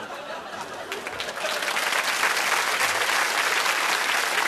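Audience applause in a hall, swelling over the first couple of seconds into steady clapping.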